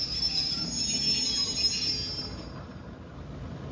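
Passenger train's steel wheels squealing on curved track, several high shrill tones over a low rumble. The squeal fades away about two and a half seconds in, leaving a quieter rumble.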